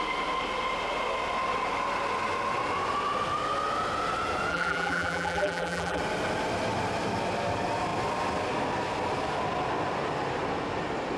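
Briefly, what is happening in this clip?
Midosuji Line subway train moving along the platform, its electric traction motors whining over the rumble of wheels on rail.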